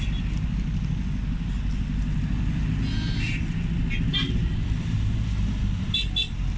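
Dense city traffic heard from a moving vehicle: a steady low engine rumble, with several short horn toots around the middle and near the end.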